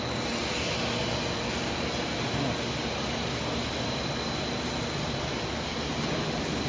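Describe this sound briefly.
Steady running noise of a PVC foamed board extrusion line in operation, with a thin, steady high whine over it.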